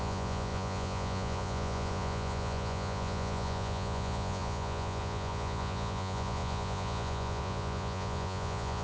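Case 580E backhoe's diesel engine idling steadily.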